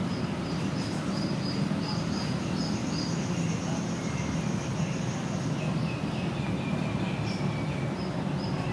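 Outdoor ambience: a steady low hum with rows of short, high-pitched chirps repeating a few times a second, fading out midway and returning near the end, and a thin high whine in between.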